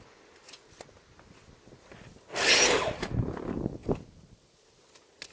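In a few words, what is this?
power tool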